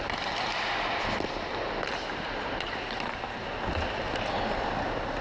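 Ice hockey skates scraping and carving on the rink ice, with a series of sharp clacks of hockey sticks and puck, most in the first three and a half seconds.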